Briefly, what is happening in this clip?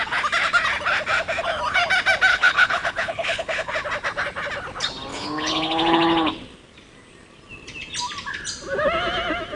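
Birds chirping and squawking in a busy chorus of short, quick calls.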